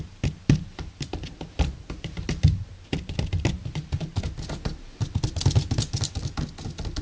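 Fingers tapping rapidly and irregularly on a tabletop, like typing, stopping near the end.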